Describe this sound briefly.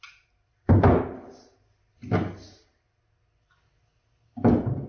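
5x7 LED headlights being set down and moved about on a wooden workbench: a faint click.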